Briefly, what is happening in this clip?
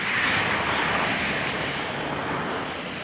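Road traffic passing steadily, vehicles swelling and fading as they go by.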